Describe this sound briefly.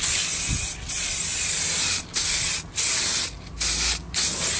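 Aerosol spray paint can spraying.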